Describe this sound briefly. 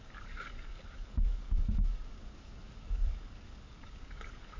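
Kayak paddling.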